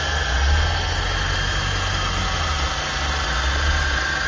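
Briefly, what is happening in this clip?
Electric belt grinder built on an Allwin bench grinder, running with a steady motor hum.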